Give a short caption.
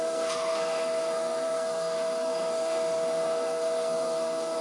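A metal-cutting saw machine running steadily after a cut, giving a constant whine with a hiss.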